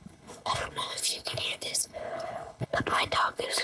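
A girl whispering close to the microphone in short breathy phrases.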